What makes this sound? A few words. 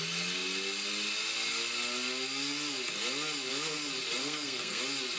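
motorcycle exhaust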